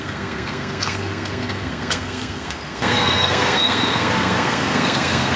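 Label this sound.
traffic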